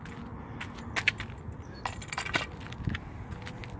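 Scattered light clicks and knocks as a pole with a PVC extender is handled and laid down on asphalt.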